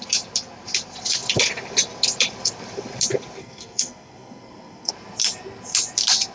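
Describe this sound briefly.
Plastic packaging crinkling and rustling in short, irregular bursts as it is pulled off a laptop charger.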